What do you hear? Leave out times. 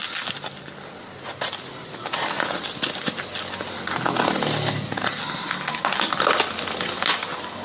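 A plastic courier mailer wrapped in packing tape being jabbed open with a pen and torn back by hand, crinkling and crackling in irregular bursts.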